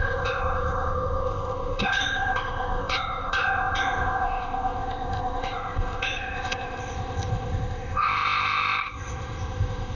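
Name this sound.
wind chime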